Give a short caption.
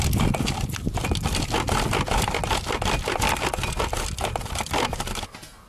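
Bar of household laundry soap being grated on a metal box grater into an enamel bowl.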